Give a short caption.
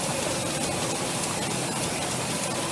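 Heidelberg Speedmaster SM 74 five-colour sheetfed offset press running: a steady, dense mechanical whir with air hiss and a fast, fine clatter.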